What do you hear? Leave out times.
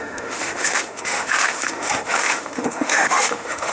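Gloved hands digging through wet mud and debris in a waterlogged hole: irregular scraping and crackling with frequent sharp clicks and knocks.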